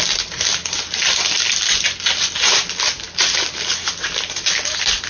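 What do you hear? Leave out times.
Plastic wrapper on a pack of football trading cards crinkling in irregular crackles as gloved hands handle and open it.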